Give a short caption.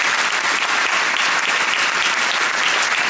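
A large crowd applauding, many hands clapping in a dense, steady crackle.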